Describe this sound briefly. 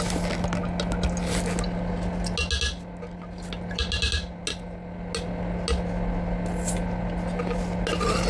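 Metal utensils clinking and scraping against a cooking pot now and then, over a steady low hum.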